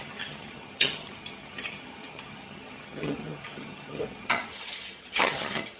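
Scattered light clicks and knocks of kitchen handling: a white folding dish-drying rack being laid over the sink, then plastic food containers being shifted, with a short cluster of louder knocks about five seconds in.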